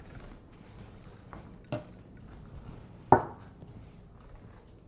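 A few sharp knocks: two small ones around one and one and a half seconds in, and a much louder one about three seconds in.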